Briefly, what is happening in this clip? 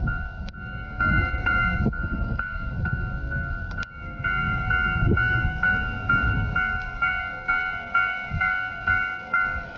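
JR Hokkaido 721 series electric train approaching the station, with uneven low rumbling and gusting throughout. A steady high ringing tone with overtones holds unchanged the whole time.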